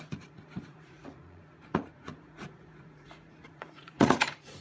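Scattered light wooden knocks and taps as a 2x4 leg block is shifted and lined up on a carriage bolt inside a plywood board frame, with a louder clatter a little after four seconds in.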